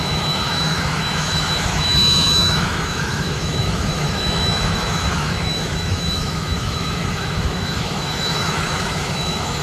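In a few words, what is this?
helicopter turbine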